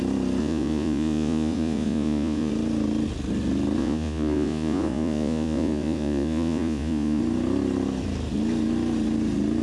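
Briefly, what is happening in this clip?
An off-road vehicle engine heard on board while riding, its pitch rising and falling constantly as the throttle opens and closes.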